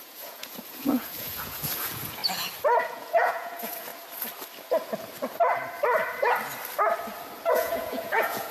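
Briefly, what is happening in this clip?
Russian hound baying on a hare's trail.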